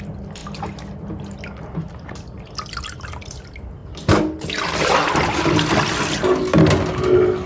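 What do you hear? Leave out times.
Water dripping faintly in a stainless-steel kitchen sink as fish pieces are rinsed in a plastic tub.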